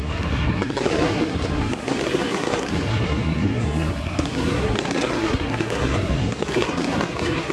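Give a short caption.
Dense barrage of aerial firework shells bursting in quick succession, with booms and crackle running together without a break.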